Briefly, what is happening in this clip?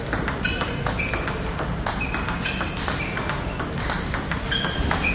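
Table tennis rally: a plastic ball being struck with rubber-faced bats and bouncing on the table.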